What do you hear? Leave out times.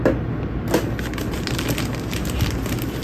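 Thin plastic wrapping crinkling and rustling as it is pulled open and peeled off a fabric carry bag.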